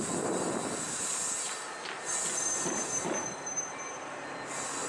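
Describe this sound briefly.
Metra bilevel commuter coaches rolling past on steel rails, wheels clacking over rail joints, with several bouts of high-pitched wheel squeal.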